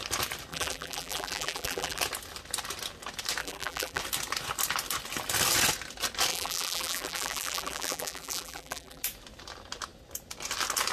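Crinkling packaging: a paper bakery bag of wax melts in a clear plastic bag being handled. The crackle is loudest about halfway through, eases off for a couple of seconds near the end, then picks up again.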